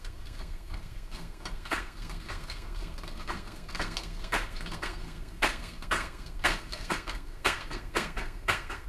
Sound effects > Other
Water dripping on my ceiling
Some water apparently dripping inside my house's ceiling, creating a river like sound. My roommate makes some noise in the beginning. Recorded with the integrated microphones on a Zoom H5, stereo settings.
dripping, h5, water